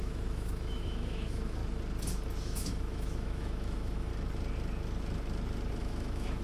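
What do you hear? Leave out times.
MAN NL 202 city bus's six-cylinder diesel engine idling steadily while the bus stands at a stop.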